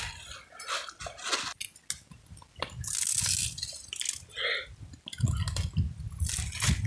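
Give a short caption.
Dry rice poured from a plastic bag into a pot of boiling water, with the bag crinkling and rustling in irregular bursts.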